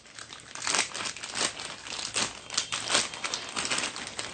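Plastic courier mailer bag crinkling and rustling in irregular crackles as it is cut open with scissors and pulled apart by hand to get at the packet inside.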